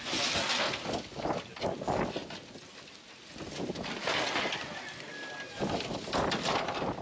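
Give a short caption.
Rusty corrugated metal roofing sheets and old wooden planks being dragged and lifted aside by hand, giving irregular scrapes, knocks and metallic clatter.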